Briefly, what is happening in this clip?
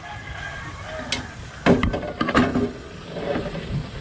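A rooster crowing.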